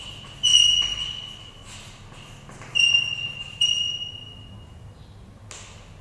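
Chalk squeaking on a blackboard while writing: three high, steady squeals, each starting sharply and fading over about a second, with a short tap of the chalk near the end.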